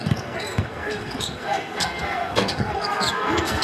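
A basketball being dribbled on a hardwood court, a bounce roughly every half second to second, over the murmur of an arena crowd.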